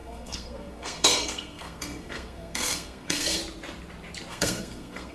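Metal fork clinking and scraping against a metal plate of noodles in a few short strokes, the loudest about a second in, along with chewing.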